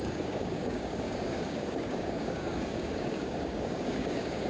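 Slough water rushing out through a breach in the sand berm, a steady churning of turbulent whitewater, with a few brief sharp splashes.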